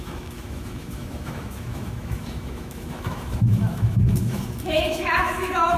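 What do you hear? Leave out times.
Horse moving on the soft sand footing of an indoor arena.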